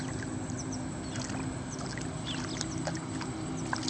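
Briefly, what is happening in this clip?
Outdoor riverside ambience.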